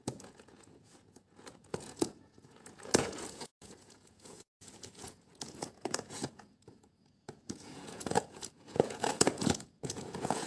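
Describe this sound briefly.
Scissors cutting along the packing tape of a cardboard parcel, with the tape and cardboard tearing open in irregular bursts and short pauses.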